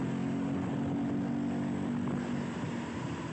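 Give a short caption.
Mercedes-Benz coach's rear diesel engine running close behind the bus.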